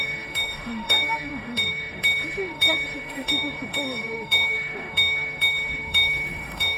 Recording of an Astronomical Clock in Prague on Sunday (with obvious crowds around).
Recorded with Soundman OKM + Zoom H2n
Praha, Česko, January 2017